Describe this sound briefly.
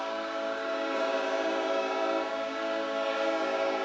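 Superyacht horns sounding long held blasts as a farewell salute. Several horns at different pitches overlap into a continuous chord that shifts as blasts start and stop.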